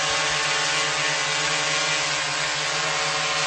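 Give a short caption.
Steady mechanical hum with several held tones that do not change, like large building ventilation machinery.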